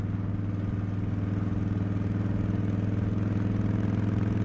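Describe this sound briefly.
Harley-Davidson Street Bob 114's Milwaukee-Eight 114 V-twin running through a Cobra Neighbor Hater slip-on exhaust while riding. It runs steadily with a few shifts in pitch and climbs gradually in loudness.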